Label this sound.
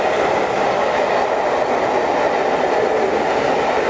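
steam train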